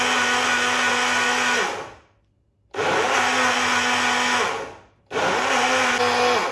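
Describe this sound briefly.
Personal blender blending a milkshake in three runs.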